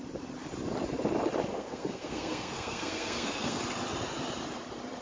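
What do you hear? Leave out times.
Alexander Dennis Enviro200 MMC single-deck bus driving close past, its engine running with a steady low tone and a faint high whine as it draws level.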